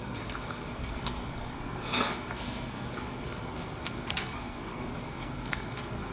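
A person chewing food with the mouth close to the microphone: soft, scattered mouth clicks and smacks, with one louder short smack about two seconds in.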